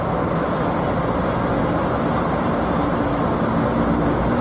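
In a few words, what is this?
diesel locomotive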